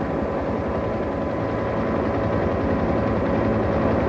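Helicopter in flight: the rotor beats in a rapid, even rhythm over a steady engine whine.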